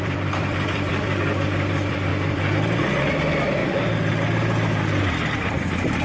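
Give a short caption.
Ford GT's supercharged V8 idling steadily.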